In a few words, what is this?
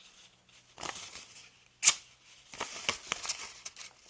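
paper cutting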